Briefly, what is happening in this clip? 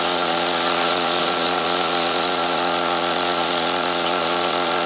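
Air compressor running steadily with an even hum, under the hiss of a compressed-air paint spray gun spraying paint.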